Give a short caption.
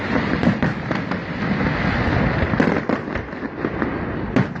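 Aerial fireworks display.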